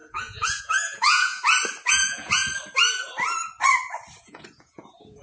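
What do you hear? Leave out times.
Young Frenchton (Boston terrier x French bulldog) puppies yelping.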